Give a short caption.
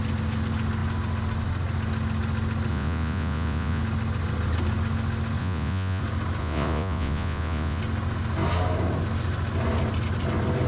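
Renault tractor's diesel engine running steadily, heard from inside the cab, with a few scattered knocks and clatters.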